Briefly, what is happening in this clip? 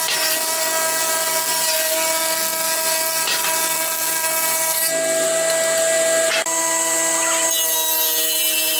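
Electric power tool running with a steady motor whine as it works wood.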